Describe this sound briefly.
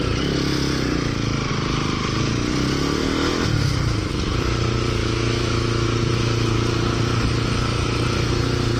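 Bajaj Pulsar NS200's single-cylinder engine running under way, its pitch rising again and again as the bike accelerates through the gears.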